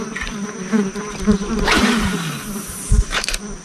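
A flying insect buzzing close by, a steady wavering drone. About two seconds in there is a sharp swish, and just after three seconds a low knock and a couple of clicks.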